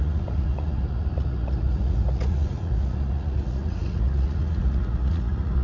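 Car driving slowly, a steady low road and engine rumble heard from inside the cabin, with a few faint clicks.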